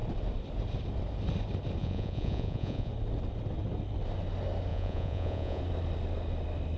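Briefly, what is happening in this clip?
Onboard sound of a Yamaha MT-09 three-cylinder motorcycle being ridden, its engine running steadily under heavy wind noise on the microphone. Late on, the engine note rises briefly.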